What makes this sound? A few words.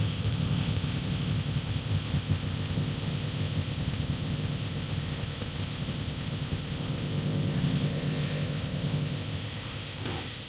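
car engine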